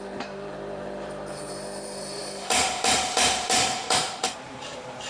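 A steady hum, then from about two and a half seconds in, about six ringing metal-on-metal hammer blows, roughly three a second, as new knife sections are riveted onto a combine side knife.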